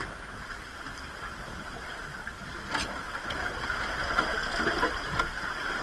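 Sea water washing and lapping against shoreline rocks, a steady rushing wash, with a few sharp clicks scattered through it.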